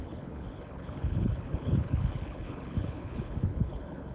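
Field insects trilling in one steady, high-pitched drone, with uneven low rumbling underneath.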